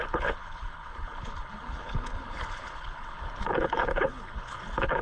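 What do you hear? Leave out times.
River water rushing and splashing close to the microphone.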